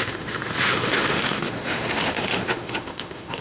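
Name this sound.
paper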